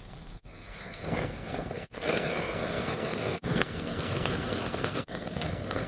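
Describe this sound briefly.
Pork belly sizzling and crackling on a wire mesh grill over charcoal, with fat flaring in the flames. The sizzle cuts out briefly and abruptly several times.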